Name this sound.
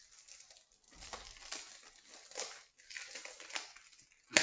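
card pack wrapper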